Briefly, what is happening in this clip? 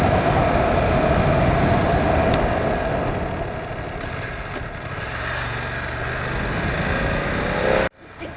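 BMW F900R parallel-twin engine running under way with wind and road noise.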